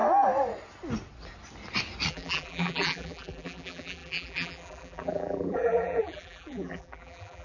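Pug puppy making growly, whiny noises in two bouts, one at the start and another about five and a half seconds in, with a few short sharp sounds between.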